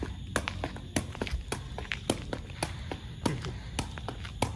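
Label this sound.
ball kicks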